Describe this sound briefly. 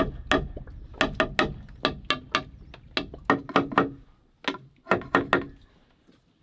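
Jungle knife chopping into a green bamboo pole.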